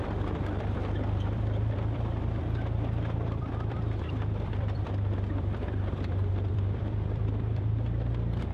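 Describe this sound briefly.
Tiger II (King Tiger) tank driving away over dirt, its Maybach HL 230 V-12 petrol engine running with a steady deep drone that swells and eases.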